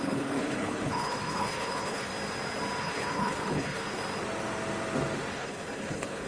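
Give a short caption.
Desktop laser cutter cutting a Mylar solder-paste stencil: a steady whirring of the running machine, with short steady whines at several pitches that start and stop as the cutting head moves from cut to cut.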